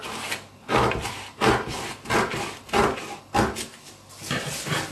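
Scissors cutting through brown paper pattern, a series of short crisp snips about one every half to three-quarters of a second.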